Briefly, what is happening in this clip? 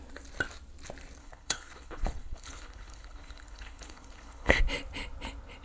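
Wooden spoon mixing rice, radish salad and doenjang stew in a stainless steel bowl.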